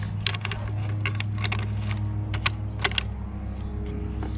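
About a dozen small, sharp metallic clicks at irregular spacing as rimfire cartridges are handled and loaded into a rifle magazine, over a steady low hum.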